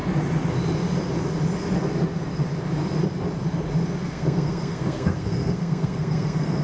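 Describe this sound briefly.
Moscow metro train type 81-765.2 running between stations, heard from inside the car: steady running noise with rail clatter.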